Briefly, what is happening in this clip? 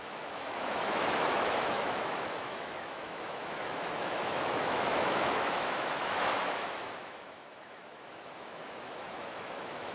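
Sea waves washing ashore.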